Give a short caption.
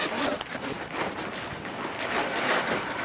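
A padded fabric bike travel bag being opened and its contents handled: a run of rustling and crinkling of fabric and plastic.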